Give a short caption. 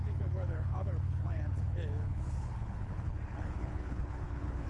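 Harley-Davidson touring motorcycle's V-twin engine running at highway speed under steady wind noise.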